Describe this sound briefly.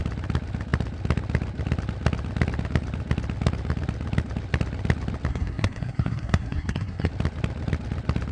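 Harley-Davidson Forty-Eight's air-cooled 1200 cc V-twin running steadily through a Vance & Hines aftermarket exhaust, a fast, even string of sharp exhaust pulses over a deep rumble.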